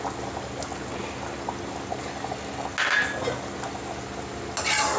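Thick creamy curry gravy simmering in a steel kadhai, with a metal ladle stirring it and scraping the pan once sharply about three seconds in and again near the end.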